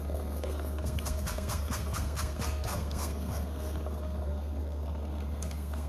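Handheld percussive massage gun running with a steady low buzz as it works on a Labrador retriever's body. About half a second in, a quick run of sharp clicks, about six a second, lasts for roughly two and a half seconds.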